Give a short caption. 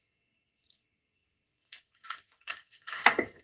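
Cast-iron skillet being slid into a brick oven.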